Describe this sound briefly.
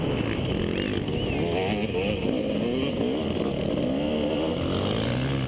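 KTM 250 SX two-stroke motocross engine under hard riding, its pitch rising and falling again and again as the throttle is opened, shifted through and rolled off, heard close from the bike-mounted camera.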